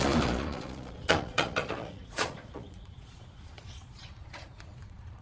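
A sudden burst of rustling noise that fades over about a second, then a quick run of sharp clicks and clunks as the lawn-tractor UTV's levers and parts are handled.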